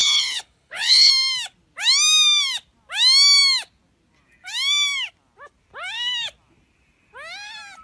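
A cat meowing over and over: about seven high meows, each rising and then falling in pitch. The first three are the loudest and longest; the later ones are shorter and fainter, with one brief chirp among them.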